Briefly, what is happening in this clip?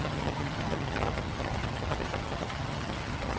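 Steady rain falling, an even hiss, with a few louder single drops ticking now and then.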